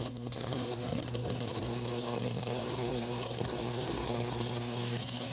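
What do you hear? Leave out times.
High-voltage electric arc burning into a pumpkin's skin from an electrode on an insulated rod: a steady loud electrical buzz and crackle. It breaks off for an instant a few times as the arc is interrupted.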